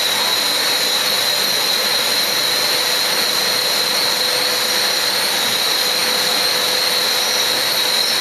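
Billet continuous casting machine running: a steady, loud industrial hiss with a constant high-pitched whine that does not change.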